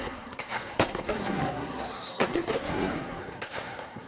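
Sharp bangs of grenades going off as clouds of smoke spread across a plaza, one about a second in, a loud one about halfway, and a couple more near the end, over a steady background din.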